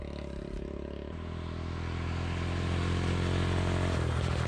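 Straight-piped two-stroke Suzuki quad bike engine running at a steady note and growing louder as it approaches. Its note turns rougher and shifts near the end as it draws close.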